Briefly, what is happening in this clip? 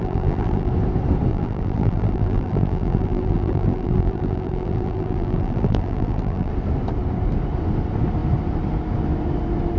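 BMW K 1600 GT's inline-six engine running at a steady pace, its note drifting slightly up and down in pitch, under a heavy low rush of wind and road noise.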